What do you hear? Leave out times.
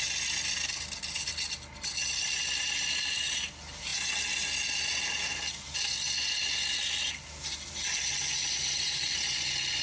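Long-handled turning tool cutting into a large green log spinning on a wood lathe: a continuous rasping shear as shavings tear off.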